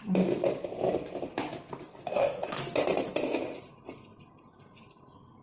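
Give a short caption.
Cooked rice tipped from a plastic container into a metal pot.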